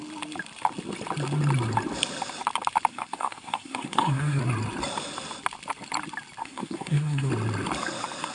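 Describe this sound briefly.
A diver breathing through an air regulator underwater.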